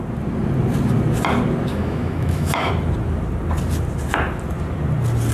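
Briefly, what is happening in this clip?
A kitchen knife chopping carrot and green beans on a thick wooden cutting board.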